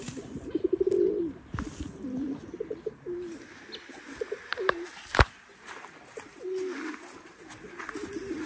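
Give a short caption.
Domestic pigeons cooing, a run of low warbling coo phrases one after another.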